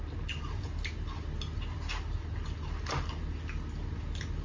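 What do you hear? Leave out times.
Close-up eating sounds: fried chicken being chewed.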